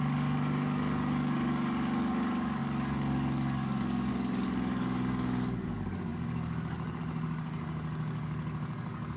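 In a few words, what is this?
tracked carrier engine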